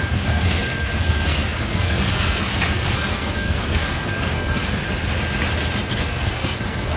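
CSX freight train's covered hopper cars rolling past, their steel wheels clacking over the rail joints at irregular intervals over a steady low rumble, with a faint steady high-pitched whine from the wheels.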